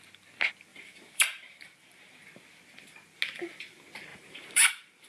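Baby making kissing sounds with his lips: several short, sharp smacks a second or more apart, the loudest near the end.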